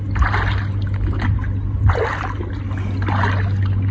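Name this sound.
water splashing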